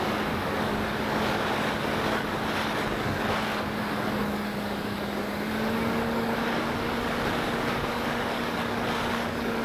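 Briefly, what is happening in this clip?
Beta 1400 radio-controlled plane's motor and propeller droning steadily, with loud wind rush over the onboard camera.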